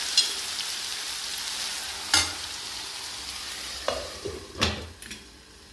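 Sliced onions, tomatoes and green chillies sizzling as they fry in a pan, with a few sharp knocks of a steel spoon against the pan. About four and a half seconds in, a glass lid is set on with a clink and the sizzling turns quieter and muffled.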